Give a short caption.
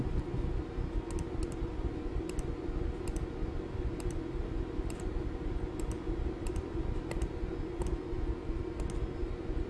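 A computer mouse clicking a dozen or so times at irregular intervals, over a steady low hum.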